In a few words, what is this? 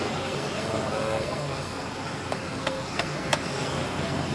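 truck engine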